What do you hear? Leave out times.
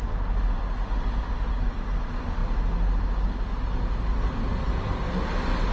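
Road traffic noise on a city street: a steady low rumble of engines and tyres.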